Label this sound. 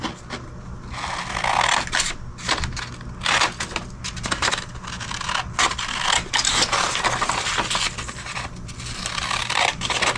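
scraping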